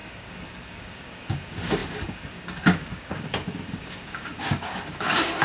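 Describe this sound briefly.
Cardboard box being opened by hand: flaps bent back and handled, with scattered knocks and scrapes.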